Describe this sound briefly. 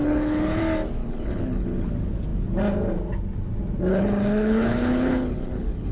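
2015 Mustang GT's 5.0 V8, fitted with long-tube headers and Borla ATAK mufflers, heard from inside the cabin on an autocross run. The engine note rises in about six full-throttle pulls, each dropping away as the driver lifts for braking and turns.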